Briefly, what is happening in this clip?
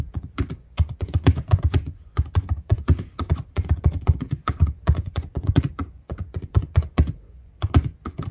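Typing on a MacBook Pro laptop keyboard.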